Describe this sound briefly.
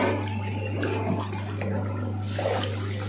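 Water sloshing and splashing in a concrete catfish tank as the crowded catfish stir the surface.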